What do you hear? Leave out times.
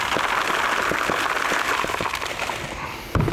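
Chunky potting mix of perlite, bark and coco coir poured from a bucket into a large plastic nursery pot.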